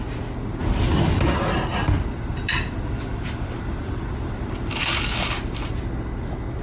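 A plate set down on the counter with two sharp clinks about one and one and a half seconds in, then a crunching bite into a slice of toast about four and a half seconds in, followed by quiet chewing.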